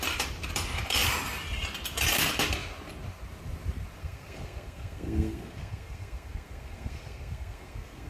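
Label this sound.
bangles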